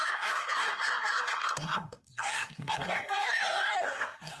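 Women laughing together, their laughs overlapping, with a short break about two seconds in.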